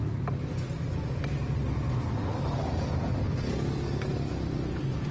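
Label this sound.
traffic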